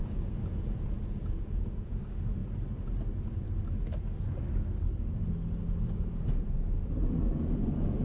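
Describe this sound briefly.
Cabin sound of a 2012 Audi A7's 3.0 TDI V6 diesel on the move in rain: a low engine drone under the rumble of tyres on a wet road, with rain on the car.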